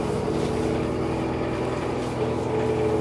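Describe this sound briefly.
Alexander Dennis Enviro400 double-decker bus driving, heard from inside the passenger saloon.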